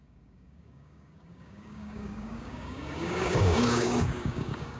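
Porsche 911 Turbo's twin-turbo flat-six accelerating hard toward and past: the engine note climbs in pitch as it approaches, is loudest about four seconds in as it goes by, then fades.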